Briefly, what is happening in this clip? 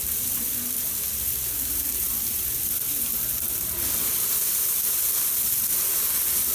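Butter sizzling in a flat pan with frying onions, tomatoes and kulcha bread, a steady hiss.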